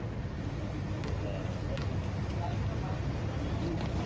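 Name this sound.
basketball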